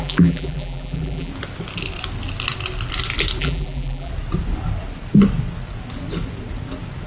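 Black slime being pressed by hand through a wire mesh grid: two soft knocks at the start, then a couple of seconds of fine crackling and clicking as the slime squeezes through the mesh, and another knock about four and a half seconds in.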